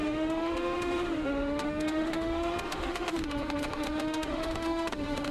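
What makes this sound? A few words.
motorcycle engine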